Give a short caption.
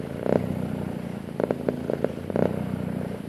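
Domestic cat purring close up, a steady low rumble that swells and eases with its breaths.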